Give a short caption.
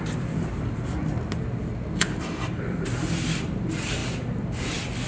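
Scratchy rubbing strokes of a hand and marker across paper and fabric.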